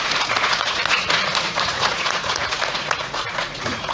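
Audience applause: many people clapping together, a dense run of claps that thins out near the end.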